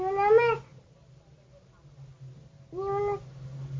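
Two short, high-pitched, meow-like calls: the first about a second long, rising slightly at the start, the second shorter and steady near the end.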